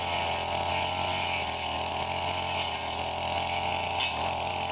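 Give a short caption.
Small two-stroke brush cutter engine running at high, steady revs while cutting weeds.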